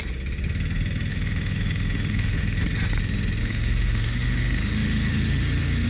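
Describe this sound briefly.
ATV engine running as it is ridden, its note rising and falling with changes in speed.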